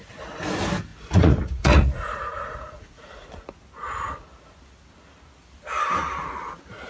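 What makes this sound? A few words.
knock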